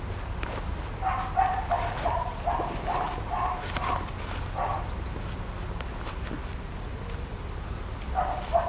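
A dog barking: a quick run of about nine short, high-pitched barks, then two more near the end.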